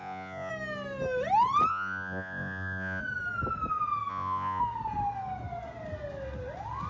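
Emergency vehicle siren wailing. Its pitch sweeps up quickly, then slides slowly down, in two long cycles of about five seconds each.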